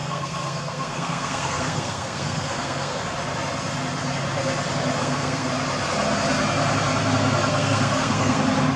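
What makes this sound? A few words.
engine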